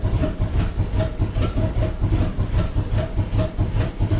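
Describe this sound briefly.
A 1994 Corvette's LT1 V8 idles unevenly with a lumpy, stumbling beat, just after a fresh Optispark distributor was fitted. The uneven idle is the misfire and hesitation that the new distributor has not cured.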